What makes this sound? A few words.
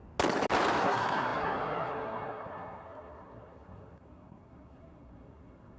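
gunshot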